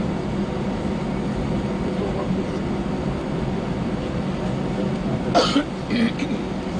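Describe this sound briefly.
Airbus A320 cabin noise while taxiing: a steady rumble with a constant engine hum.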